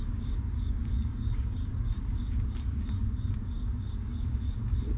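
A steady low rumble with an insect chirping in an even high pulse about four times a second. A faint short squeak comes near the end.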